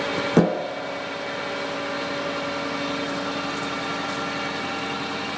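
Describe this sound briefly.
Stanley Logger firewood processor running with the tractor that powers it, a steady engine-and-hydraulic hum, broken by scattered knocks and clunks of logs and split wood.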